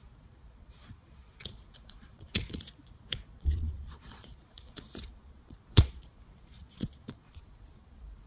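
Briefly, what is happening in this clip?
Small plastic transforming toy figure being handled and folded: its parts click and scrape against each other, with several sharp clicks spread through and soft rubbing between.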